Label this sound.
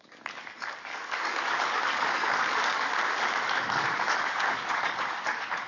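audience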